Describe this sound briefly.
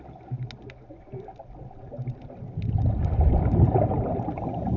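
Scuba diver breathing through a regulator underwater.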